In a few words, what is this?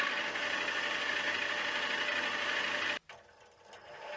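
lathe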